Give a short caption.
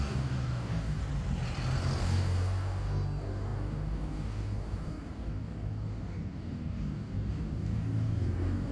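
Street traffic: motor vehicles running and passing close by, a low engine rumble with the hiss of tyres.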